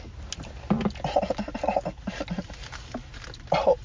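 A man's quiet murmured vocal sounds while tasting food, with a short louder one near the end, over a steady low hum inside a car.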